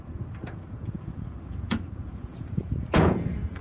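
The hood of a 2012 Toyota Sienna minivan slammed shut once about three seconds in: a single loud bang with a short ring after it. A smaller sharp click comes about a second before it.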